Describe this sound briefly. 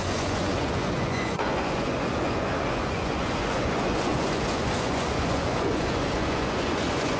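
A long freight train rolling past close by, its wheels clattering over the rail joints in a steady rumble, with short wheel squeals now and then.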